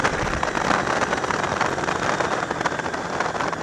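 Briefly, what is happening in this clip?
Honda VFR's V4 engine running at speed.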